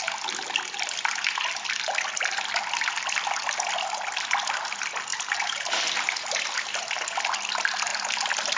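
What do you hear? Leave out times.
Water running from the metal spouts of a stone lobby fountain and splashing into the shallow water of its basin, a steady splashing trickle.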